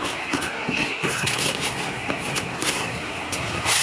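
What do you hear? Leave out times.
Cardboard box and polystyrene foam packing rubbing and scraping as the foam insert is worked out of the box.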